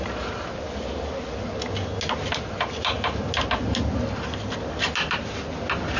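Irregular light clicks and taps, about a dozen in quick uneven succession, from hands and metal working at a motorcycle engine's side cover as it is being pried loose.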